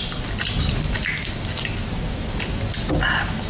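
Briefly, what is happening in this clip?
Shells of cooked spicy crayfish cracking as they are twisted apart and peeled by hand: an irregular run of sharp little clicks and crackles.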